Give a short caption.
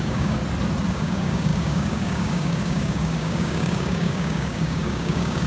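A field of about twenty racing karts' engines running together at pace speed, lining up for a restart, as one steady drone without sharp revving, echoing in an enclosed arena.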